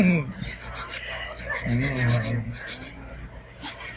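Hand nail file rasping back and forth over acrylic nails in quick repeated strokes, shaping the sides of the nail straight.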